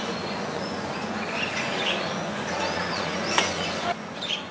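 Outdoor ambience of birds chirping and calling, several short calls, over a steady low background noise, with a single sharp click about three and a half seconds in.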